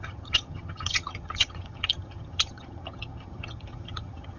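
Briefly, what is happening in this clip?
Close-up chewing of a soft, chewy Subway white chocolate macadamia cookie, with many small sharp mouth clicks.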